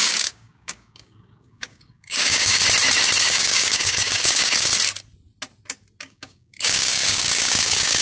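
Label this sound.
impact wrench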